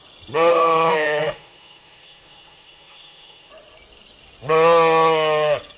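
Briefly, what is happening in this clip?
Sheep bleating.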